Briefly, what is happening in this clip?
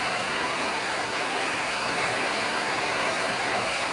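A steady, even rushing noise that holds level throughout.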